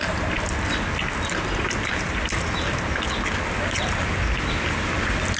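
Guinea pigs chewing lettuce: faint, irregular crisp crunches and clicks, a few a second.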